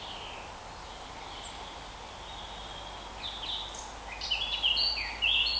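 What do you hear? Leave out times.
A bird singing two bursts of quick, jumbled high notes.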